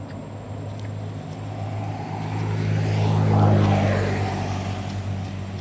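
A motor vehicle passing by: its engine hum swells to its loudest about three and a half seconds in, drops in pitch as it goes past, then fades.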